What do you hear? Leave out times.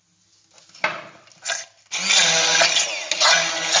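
Stick (immersion) blender motor whirring in a bowl of cream as it churns into butter, its pitch sagging and rising as the thickening butter loads the blade, with frequent knocks.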